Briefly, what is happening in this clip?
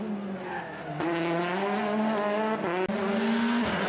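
Turbocharged four-cylinder R5 rally cars, a Peugeot 208 T16 and a Škoda Fabia R5, coming through at full stage pace, one after another. The engine notes climb and fall through gear changes, with brief lifts off the throttle.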